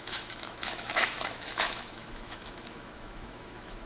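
Wrapper of a pack of baseball cards crinkling and tearing as it is opened by hand: a few sharp rustles in the first two seconds, then only faint handling of the cards.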